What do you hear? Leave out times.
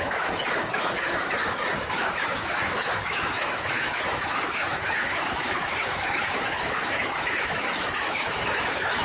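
Powerlooms running in a weaving shed: a loud, dense, unbroken mechanical clatter of many looms working at once.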